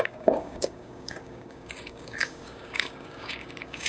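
Thin Bible pages being turned, a string of short paper rustles and crackles, the loudest about half a second in.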